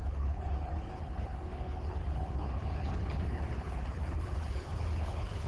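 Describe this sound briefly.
A vehicle engine's steady low rumble.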